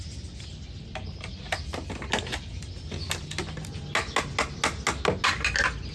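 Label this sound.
bamboo knocking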